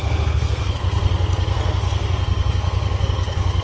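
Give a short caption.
Honda side-by-side UTV's engine running under load on a muddy hill climb.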